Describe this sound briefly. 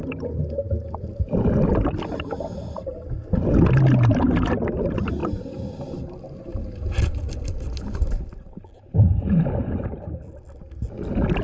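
Scuba breathing heard underwater.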